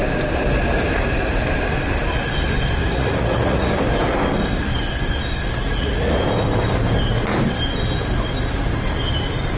Taipei main Station, Taipei City - In the MRT station